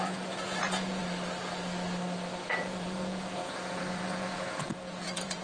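Metal clinks and knocks as a dimple die and an 18-gauge steel gusset are handled and taken out of a press: a few light clicks, one short ringing clink, and one sharp knock near the end, followed by small clicks. A steady hum runs underneath.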